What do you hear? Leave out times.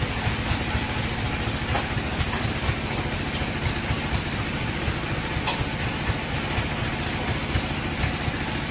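Band sawmill's engine running steadily, with scattered sharp knocks as the log is set and clamped on the saw carriage.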